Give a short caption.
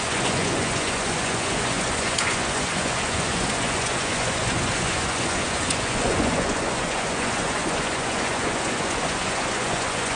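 Steady rain with deep rolling thunder.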